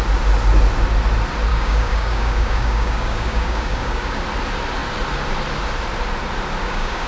all the mornings of the ... - feb 15 2013 fri
Maribor, Slovenia, 15 February 2013